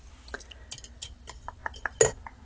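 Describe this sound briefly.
Close-miked ASMR mouth sounds.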